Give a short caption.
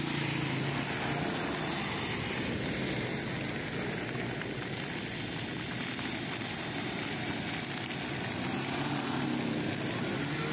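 Road traffic in the rain: cars and motorcycles drive past on a wet road, their engines rising and fading as each one goes by, several times. Under them runs a steady rushing rumble of wind on the microphone and rain.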